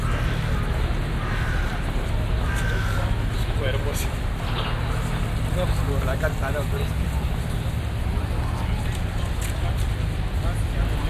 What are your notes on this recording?
seeing as many sites as possible on my day and a half trip to Berlin... next destination Hackescher Markt...